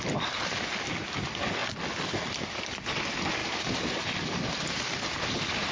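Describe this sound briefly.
Mountain bike descending a dirt trail strewn with dry leaves: steady rushing wind on the microphone mixed with tyre and trail noise, and a couple of sharp knocks from the bike over bumps.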